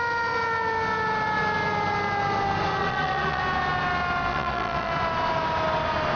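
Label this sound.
fire truck siren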